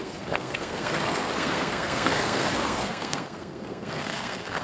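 Heavy tent fabric of a Bereg UP-2 hot tent rustling and crinkling as it is hauled and shifted by hand, dying down about three seconds in.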